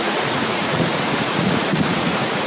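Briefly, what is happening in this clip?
Shallow river rapids rushing steadily over rocks.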